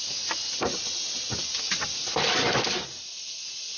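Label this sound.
hammer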